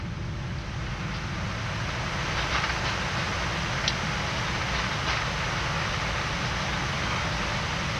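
Steady rumble on a Boeing 787 Dreamliner's flight deck during the landing roll, with the speedbrakes up and the engines in reverse thrust.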